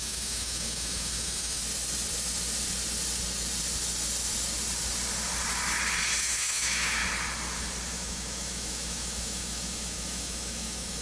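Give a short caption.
Iwata HP-CS Eclipse gravity-feed airbrush spraying paint: a steady hiss of air from the nozzle.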